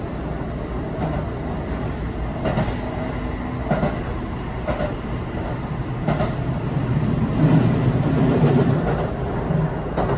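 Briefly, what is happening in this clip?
Local diesel railcar on the Takayama Line running at speed: a steady low rumble with the wheels clicking over rail joints.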